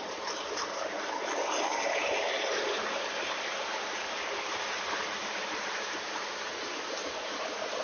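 O gauge model freight train rolling past on its track: a steady rushing whir of wheels and motor, louder about one and a half to two and a half seconds in as the cars pass close.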